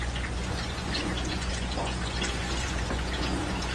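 A cat moving inside a cardboard cat box: a few faint, scattered ticks and taps of paws against the cardboard over a steady low hum.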